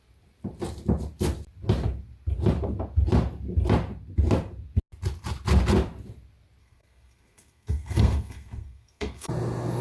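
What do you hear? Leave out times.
Kitchen knife chopping oyster and enoki mushrooms on a plastic cutting board.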